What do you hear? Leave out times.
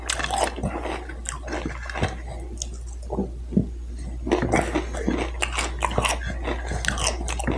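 A person chewing food close to the microphone: irregular wet mouth clicks and smacks with some crunching.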